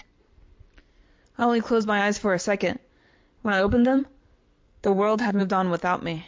Speech > Solo speech
A mysterious, time-shifted moment that works well for sci-fi dramas or eerie thrillers.